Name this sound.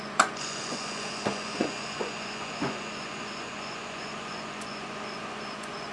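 air compressor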